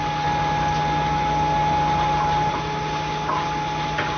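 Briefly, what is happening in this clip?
The small blower fan of an inflatable T-rex costume runs steadily with a constant hum.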